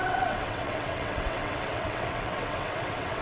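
A glass clinking, with a ring that fades away over about a second and a half. A light tap comes near the end.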